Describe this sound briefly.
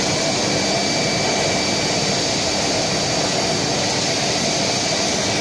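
Induction billet heating furnace line running: a loud steady industrial noise with a high-pitched electrical whine from the induction coils that comes and goes, and a couple of low thumps.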